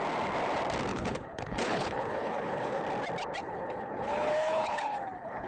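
Loud rushing white water of a waterfall cascading over rock slabs, with splashing as people slide down into it. A short rising-and-falling shout comes near the end.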